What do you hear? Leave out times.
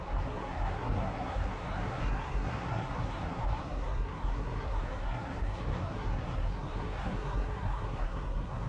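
Steady low rumble of wind on the microphone of a camera riding on a moving bicycle, with road traffic passing alongside.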